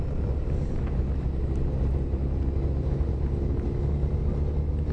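Motorcycle running steadily at road speed, its engine hum under wind and tyre noise on a wet road.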